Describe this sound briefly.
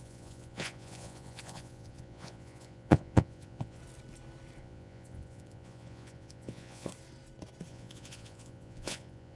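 Hands squeezing, clapping and raking crumbled dyed gym chalk in a plastic tub: irregular soft crunching and crackling of powder and small chunks.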